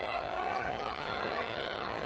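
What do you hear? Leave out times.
Crowd of spectators chattering and shouting in a large hall, overlapping voices throughout.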